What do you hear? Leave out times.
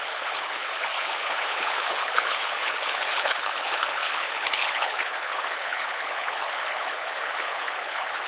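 Small mountain stream running shallow over a stony bed, a steady rush of water through the riffles, with a few light clicks now and then.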